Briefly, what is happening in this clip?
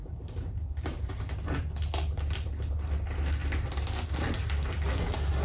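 Fingernails picking and scratching at a cardboard shipping box, feeling for an edge to open it.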